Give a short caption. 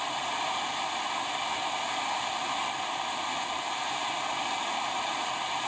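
Portable MAP-gas torch flame burning steadily against a copper tube on a refrigerator compressor, a constant rushing noise as it heats the joint for brazing.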